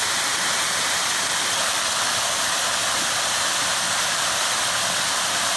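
Small waterfall: water spilling over a low weir and churning in the pool below, a steady rushing hiss.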